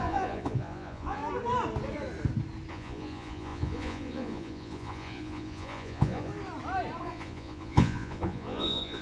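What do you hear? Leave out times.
Volleyball being struck by hand during a rally.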